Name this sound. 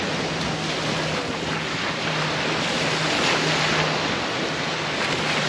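ocean waves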